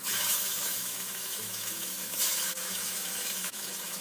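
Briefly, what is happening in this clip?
Pieces of rohu fish frying in hot oil in an iron kadai.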